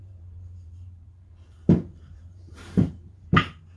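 Wooden canvas stretcher bars knocked and set down on a cloth-covered workbench: four short wooden knocks in the second half.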